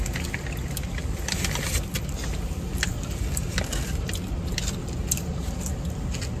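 Paper fast-food wrapper and bag crinkling and rustling in short scattered crackles as food is handled and eaten, over a steady low hum inside the car.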